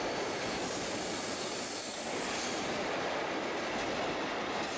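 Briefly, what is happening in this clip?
Container freight wagons rolling past on a curve.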